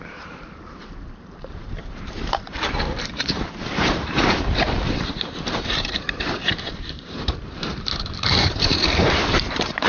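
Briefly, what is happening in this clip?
Irregular clicks, crackles and rustles of hands working among wet rocks, shells and seaweed in a rock pool.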